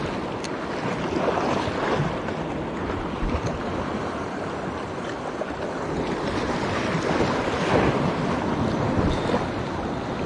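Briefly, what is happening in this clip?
Small waves washing in over shoreline rocks, swelling and easing, with wind buffeting the microphone.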